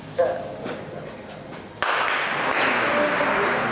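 A race starter's pistol fires about two seconds in, a sharp crack that sets off a loud wash of stadium crowd cheering that slowly fades. A short voice call, typical of the starter's "set" command, comes about half a second in.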